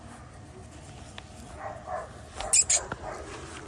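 Malinois puppy making faint little dog sounds while held in a hand, with a brief sharp, high-pitched sound a little under three seconds in.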